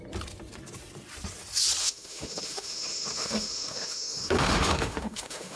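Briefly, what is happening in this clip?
Snap-in plastic trim cover being pried off its clips: a series of hard plastic snaps, knocks and rattles.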